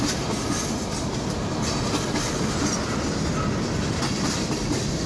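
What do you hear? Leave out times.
Manifest freight train's tank cars rolling past close by at speed: a steady, loud run of steel wheels on rail with frequent clicks as the wheels cross rail joints.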